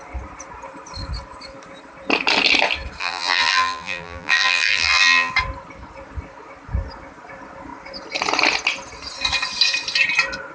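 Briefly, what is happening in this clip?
Wet slate pencils and slate bars clinking and clattering against each other as they are shuffled in a hand.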